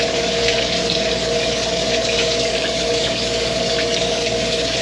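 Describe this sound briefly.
Sanitizing water draining from an RV's fresh water tank, gushing from the underside and splashing onto gravel, with a steady two-note hum running alongside.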